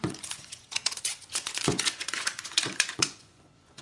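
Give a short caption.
Plastic toy packaging crinkling and tearing as small packages are unwrapped by hand, with scattered sharp clicks and snaps.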